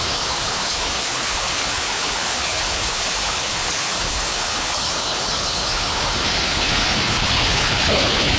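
Steady, loud rushing noise, spread evenly from low to high pitch, with no distinct events.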